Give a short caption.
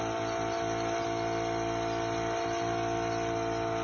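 A car engine running at a steady high speed while its engine bay burns, one constant droning pitch with hiss over it.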